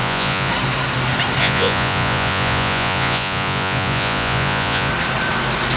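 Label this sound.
puppy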